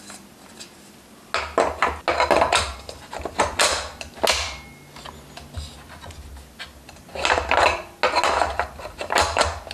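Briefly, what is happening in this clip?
Hands handling a Godox Litemons LA200D LED video light on its stand: scattered clusters of clicks, knocks and rubbing of hard plastic and metal parts, with quieter gaps between them.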